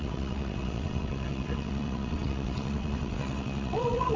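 Boat engine running steadily, with water noise over it. About four seconds in there is one short pitched call that rises and falls.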